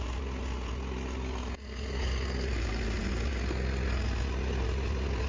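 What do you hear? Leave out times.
Caterpillar tracked excavator's diesel engine running steadily with a low hum as it works dirt.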